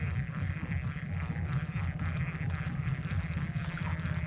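A chorus of frogs calling steadily from flooded marshland, over a continuous low rumble.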